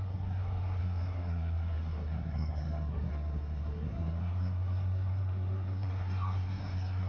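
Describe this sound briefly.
Komatsu D51PX bulldozer's diesel engine running steadily and hard.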